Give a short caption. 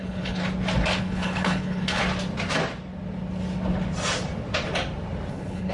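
Refrigerator door opened and groceries being put away: a series of light knocks, clunks and rustles.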